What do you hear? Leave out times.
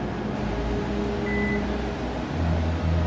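Steady low hum of room noise, a constant mechanical drone with no speech over it.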